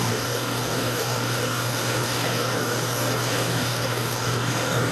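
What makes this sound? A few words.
belt grinder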